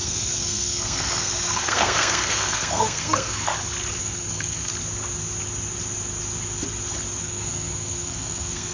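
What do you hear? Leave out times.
A person jumping into a swimming pool.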